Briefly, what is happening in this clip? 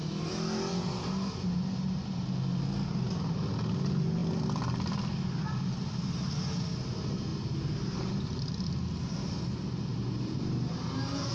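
A convoy of many motorcycles riding past through a road tunnel, their engines echoing off the tunnel walls as a continuous loud drone.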